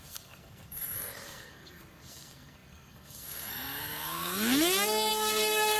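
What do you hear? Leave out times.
Electric motor and propeller of an RC model plane spooling up from low to full throttle for a hand launch.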